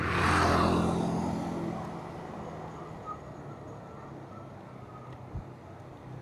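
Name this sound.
vehicle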